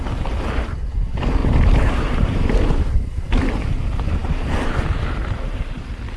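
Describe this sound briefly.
Wind rushing over the camera microphone and rumbling trail noise from a mountain bike riding downhill on a dirt trail.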